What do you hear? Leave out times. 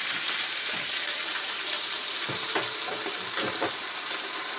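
Chicken thigh pieces sizzling in a hot griddle pan on a cassette gas stove, a steady hiss with scattered small pops and crackles.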